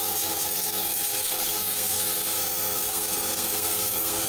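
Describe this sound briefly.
A compressed-air blow gun blasts air through a car's panel engine air filter to clean out dust.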